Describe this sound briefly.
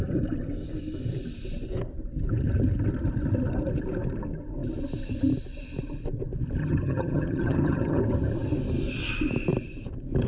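Scuba diver breathing through a regulator underwater.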